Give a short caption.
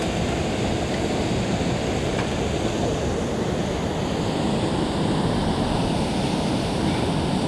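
Steady rush of river water pouring through a low dam's spillway gates and churning below them.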